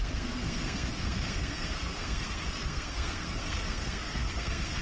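Wind buffeting the microphone in gusty rumbles, over a steady rushing hiss.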